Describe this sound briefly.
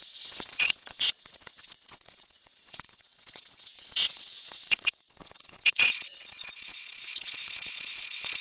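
A video's soundtrack played in reverse: a garbled, high-pitched jumble of backwards voices and clicks, with no intelligible words.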